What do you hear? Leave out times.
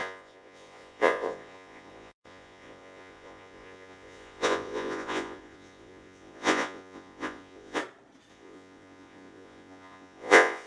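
Stainless steel steamer trays and lid clanking and clattering as they are handled: a series of irregular metal knocks, some ringing briefly.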